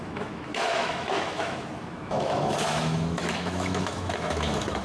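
Skateboard on concrete during a bail: two hard slams about a second in, then the wheels rolling with the board clattering several times before it stops near the end.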